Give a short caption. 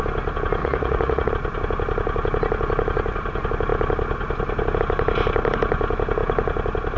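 A new ATV engine idling steadily while being broken in.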